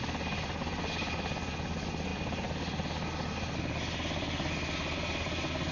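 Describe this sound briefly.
UH-60 Black Hawk helicopter's rotor and twin turboshaft engines running, growing louder as it comes in close to hover and land.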